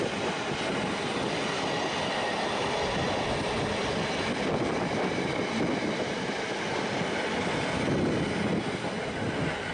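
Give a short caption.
A container freight train of loaded flat wagons passing close by at speed, hauled by a Class 66 diesel. Its wheels keep up a continuous rumble and clatter over the rails and pointwork, with a thin high wheel squeal at times.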